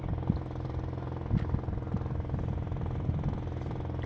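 A small engine running steadily at an even pitch, with irregular low knocks over it.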